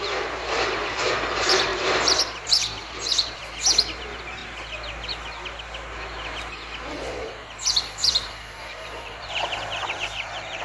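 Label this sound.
chick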